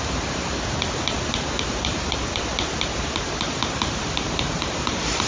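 Apple Pencil tip tapping on an iPad Pro's glass screen in quick short strokes: faint, even clicks about four a second, starting about a second in.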